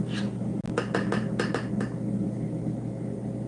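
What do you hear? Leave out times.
Light sharp clicks of a thin dye spoon tapping against plastic dye jars and the wire rack: one.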